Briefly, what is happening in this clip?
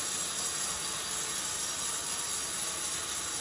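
Sawmill saw cutting lengthwise through an old, very hard coconut-palm log as the log is fed past the blade: a steady, unbroken hissing cut with no pauses.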